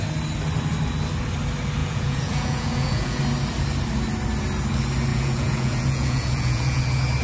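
Dremel rotary tool running steadily, its small disc bit grinding away the rock matrix around almandine garnet crystals.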